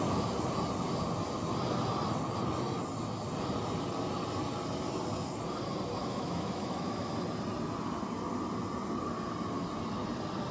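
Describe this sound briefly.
Large handheld gas torch burning with a loud, steady rushing flame as it scorches the surface of carved pine.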